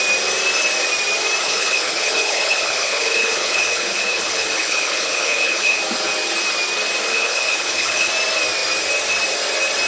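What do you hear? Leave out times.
Old Phonola electric floor polisher running steadily, its hard-bristle brushes spinning over a waxed marble floor to spread the wax. The motor gives a high whine that wavers slightly in pitch over an even rushing noise.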